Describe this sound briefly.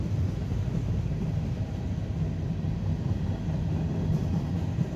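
Freight train's covered hopper and tank cars rolling past, steel wheels on rail making a steady rumble with a constant low hum.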